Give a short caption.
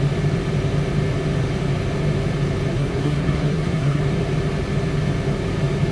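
Tower air fryer oven running mid-cook, its fan giving a steady, even hum.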